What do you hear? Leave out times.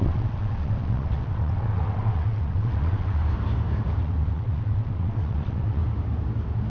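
A steady low engine hum that holds an even pitch throughout, with faint distant voices and a few soft knocks over it.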